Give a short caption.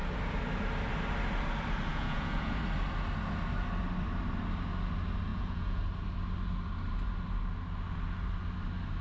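Steady low engine hum.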